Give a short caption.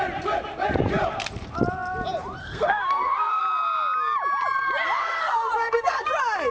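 A crowd of young voices cheering and screaming, many high shouts overlapping.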